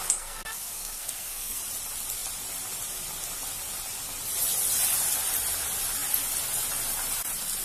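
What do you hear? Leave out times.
Paruppu vadai (spiced chana dal fritters) deep-frying in hot oil in a kadai.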